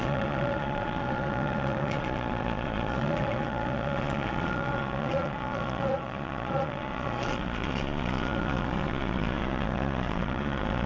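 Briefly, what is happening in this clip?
John Deere compact tractor engine running steadily under the seat while the tractor drives.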